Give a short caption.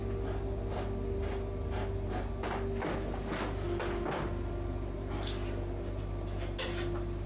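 A few sharp knocks and clicks of objects being handled.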